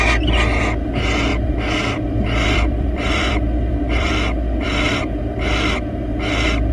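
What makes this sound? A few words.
barn owl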